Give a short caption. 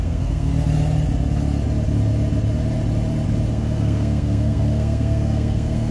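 SEAT Leon Cupra R mk2's turbocharged 2.0-litre four-cylinder running at a steady idle through a freshly fitted custom valved cat-back exhaust with twin large tailpipes.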